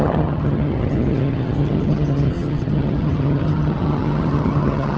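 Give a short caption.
Road traffic on a multi-lane avenue: a steady run of cars passing.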